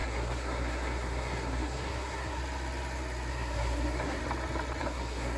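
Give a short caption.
Diesel engine of heavy earthmoving machinery running steadily.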